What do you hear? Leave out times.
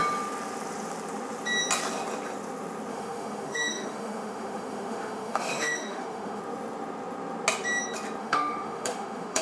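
Metal kitchen tongs clinking against a frying pan and a ceramic serving dish while pasta is lifted out and served.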